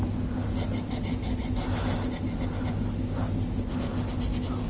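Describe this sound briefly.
Black colour pencil scratching on paper in quick repeated shading strokes, with brief pauses between runs, over a steady low hum.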